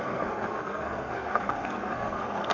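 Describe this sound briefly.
Boat engine running steadily.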